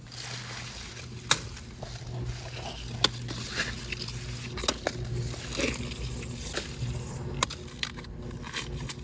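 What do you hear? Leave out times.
Corn plants rustling, with a dozen or so sharp snaps at irregular intervals as ears of corn are picked and handled by hand, over a steady low hum.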